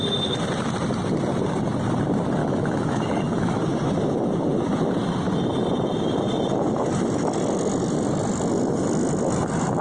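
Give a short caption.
Steady road and traffic noise heard from a moving vehicle in city traffic: a continuous, even rumble of engine and tyres with no breaks.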